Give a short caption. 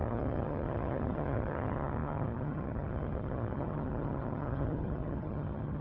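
Twin-engine military jet fighters taking off in a group, their engines at takeoff power making a loud, steady, unbroken jet noise that sits mostly in the low and middle range.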